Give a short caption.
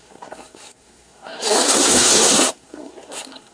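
Close-up eating sounds.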